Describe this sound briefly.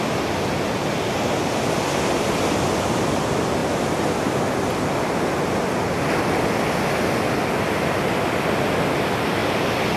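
Ocean surf breaking and washing up a sandy beach.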